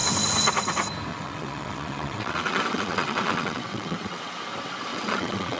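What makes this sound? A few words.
lathe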